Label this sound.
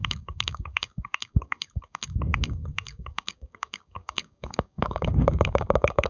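hands on microphone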